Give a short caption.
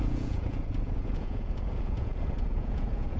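Mondial RX3i Evo's single-cylinder engine running steadily as the motorcycle rides slowly over a gravel dirt road, with a heavy low rumble and tyre noise on the loose surface.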